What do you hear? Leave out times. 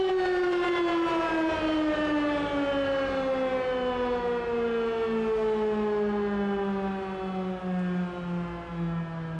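Rooftop siren with a cluster of horns sounding the French national alert signal, which calls people to shelter indoors.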